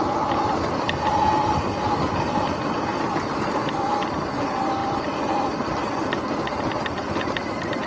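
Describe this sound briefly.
Sur-Ron X electric dirt bike riding off-road: the electric motor's whine drifts up and down in pitch with speed over a steady rush of noise, with frequent small clicks and rattles.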